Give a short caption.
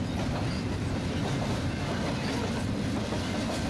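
Double-stack intermodal well cars rolling past at close range: a steady rumble of steel wheels on rail with irregular clicks over the rail joints, and a faint steady high whine.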